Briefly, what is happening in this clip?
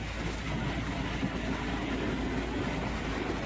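Hot-water pressure washer jet spraying against a truck's steel chassis, battery box and air tanks. A steady hiss of water striking metal, with a low steady hum underneath.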